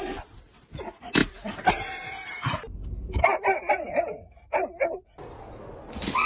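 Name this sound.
dog and cat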